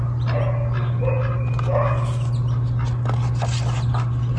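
Several short, faint animal calls over a steady low hum.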